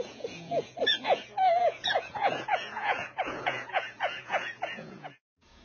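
A man laughing hard, a quick run of short falling "ha"s, several a second, that cuts off suddenly near the end.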